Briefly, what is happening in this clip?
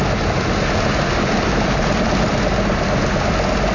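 Caterpillar D6T LGP bulldozer's six-cylinder diesel engine running steadily under load while the blade pushes soil, heard from inside the cab.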